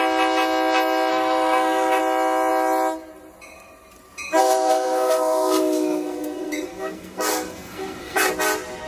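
Passenger locomotive's Nathan K5LA five-chime air horn sounding two long blasts, the second dropping in pitch as the engine passes, then three short blasts, over the rumble of the passing train.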